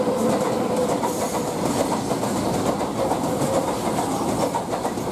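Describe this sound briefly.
Freight train of BCNA covered wagons behind a WAG9 electric locomotive passing close by at speed. The wagon wheels make a steady, loud rumble and clickety-clack over the rail joints.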